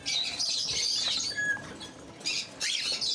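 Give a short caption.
A flock of caged budgerigars chattering and warbling in dense stretches of high chirps, with quieter lulls between, and wings fluttering now and then.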